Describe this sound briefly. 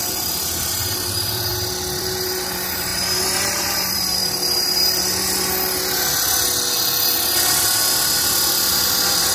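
Esky Belt CP electric RC helicopter with Align carbon main blades flying: a steady high whine from the electric motor and gears over the whir of the spinning rotors.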